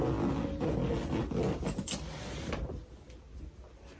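Clothes and fabric rustling as they are handled and moved about, with a few soft knocks, dying down near the end.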